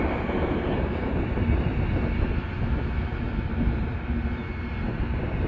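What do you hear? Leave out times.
Caterpillar CS-533E vibratory soil compactor at work on crushed stone, its diesel engine running with a steady low rumble.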